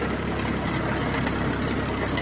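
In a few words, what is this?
tractor engine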